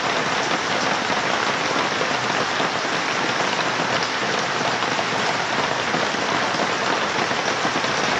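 Heavy rain falling steadily on garden plants and the ground, an even hiss of downpour.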